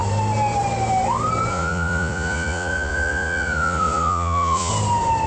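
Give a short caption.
Fire truck siren wailing, heard from inside the cab.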